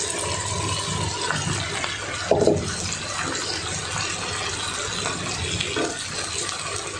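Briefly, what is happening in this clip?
Chopped tomatoes frying in oil and spices in a wok: a steady sizzle as the tomato cooks down.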